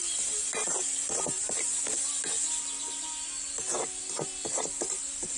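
A wooden-handled ladle stirring and scraping chopped onions and spices around a metal pan, in irregular knocks and scrapes. A steady high insect drone runs behind.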